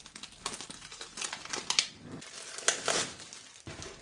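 Wrapping crinkling and tearing as it is pulled off a hardcover comic omnibus, in irregular crackles.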